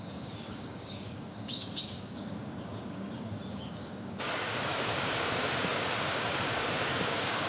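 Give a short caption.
Forest ambience.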